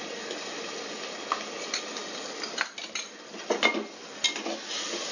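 Onion-tomato masala sizzling in oil in an aluminium pressure cooker, with sharp clinks and taps of a spoon against a steel bowl as ginger-garlic paste is scraped in. About four and a half seconds in, a spatula starts scraping and stirring the masala in the pan, and the noise gets louder.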